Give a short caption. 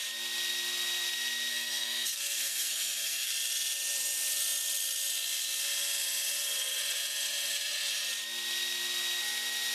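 Belt grinder running steadily, a motor hum and whine under a continuous high grinding hiss as spring steel from a leaf spring is pressed against a used belt. This is the first rough grind of the blade's profile and edge bevels, and the hiss changes slightly as the blade is shifted on the belt.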